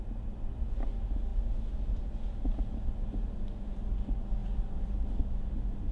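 Steady low hum of a spray booth's ventilation fan, with a few faint clicks.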